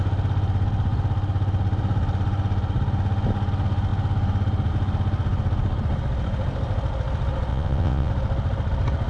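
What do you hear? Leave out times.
Motorbike engine running at a steady cruise while riding, under a low rumble of wind and road noise.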